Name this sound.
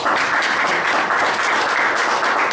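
applause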